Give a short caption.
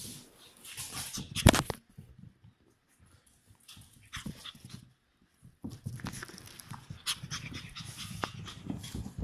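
Chihuahua puppies at play: small-dog breathing and scuffling with light clicks of paws on the floor.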